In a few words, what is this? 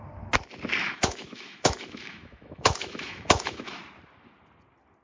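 pistol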